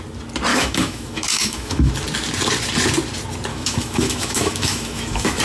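Box cutter slitting the plastic shrink wrap on a trading-card box, then the wrap crinkling and tearing as it is pulled off, in irregular short bursts. A dull knock about one and a half seconds in as the box or cutter is handled on the table.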